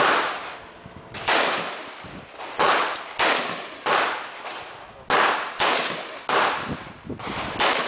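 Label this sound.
rifle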